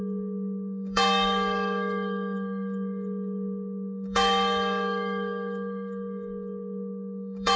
Rue Jean Jaurès, Haspres, France - Haspres - Département du Nord église St Hugues et St Achere - Tintements cloche Aîgüe.
Haspres - Département du Nord
église St Hugues et St Achere
Tintements cloche Aîgüe.